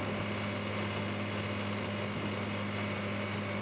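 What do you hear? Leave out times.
New Holland 3630 tractor's three-cylinder diesel engine running at a steady speed while the tractor drives along the road, a constant low drone heard from the driver's seat.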